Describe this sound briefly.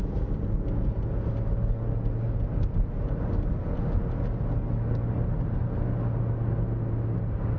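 Toyota RAV4's 2.0-litre petrol engine with CVT heard from inside the cabin while driving at road speed.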